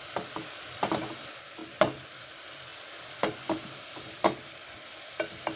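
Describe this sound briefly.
Shredded cabbage and grated carrots sizzling in a metal pot while a cooking spoon stirs them, knocking and scraping against the pot.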